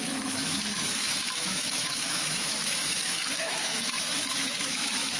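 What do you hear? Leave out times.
LEGO Great Ball Contraption modules running: many small plastic balls rattling and rolling through motor-driven lifts and chutes, making a steady dense clatter. Indistinct voices murmur behind it.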